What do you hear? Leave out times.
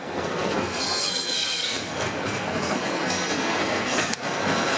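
Double-stack intermodal container cars rolling past close by.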